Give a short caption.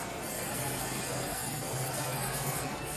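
Steady mechanical noise of a running UV coating production line for fiber cement boards.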